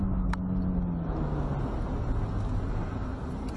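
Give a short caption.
Road and engine noise of a car driving on a winter road, heard from inside the car through a dashcam.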